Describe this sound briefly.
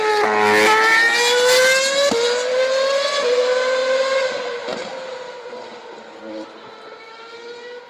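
Formula 1 cars' 2.4-litre V8 engines running at high revs around the circuit, the engine note repeatedly falling and rising in pitch as they go down and up through the revs.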